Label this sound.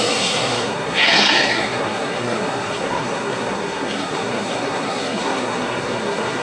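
breath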